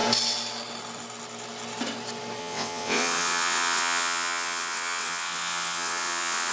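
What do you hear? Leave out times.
Woodworking tool working a block of wood.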